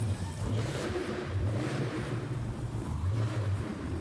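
Monster truck engine revving in repeated surges, its pitch rising and falling as the truck drives.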